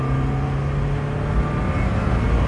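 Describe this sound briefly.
Mazda NA Miata's four-cylinder engine with a resonator-deleted exhaust, heard from inside the cabin while accelerating hard through the gears.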